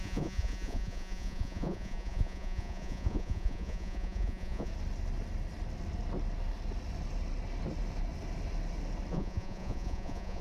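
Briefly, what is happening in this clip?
Steady low rumble of motor-vehicle noise.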